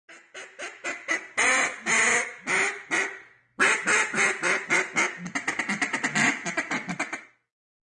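A flock of ducks calling overhead: many short quacks in quick, overlapping series, with a brief pause about three and a half seconds in, stopping shortly before the end.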